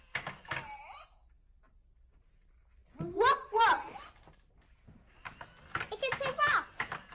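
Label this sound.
clapping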